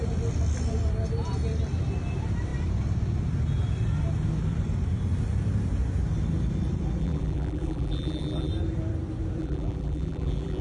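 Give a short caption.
Busy roadside ambience: steady road traffic noise with the chatter of people's voices around a street food stall.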